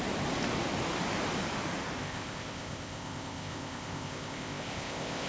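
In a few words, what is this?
ambient noise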